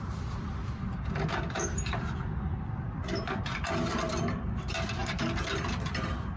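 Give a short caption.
Metal knocks and clanks from a homemade sheet-metal wood stove as its parts are fitted and its firebox door is handled.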